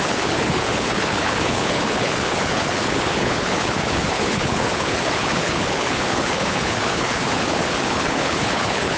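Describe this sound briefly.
Steady, even rushing noise with no distinct events: no bursts, bangs or voices.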